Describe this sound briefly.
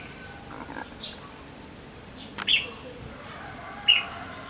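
Red-whiskered bulbuls singing.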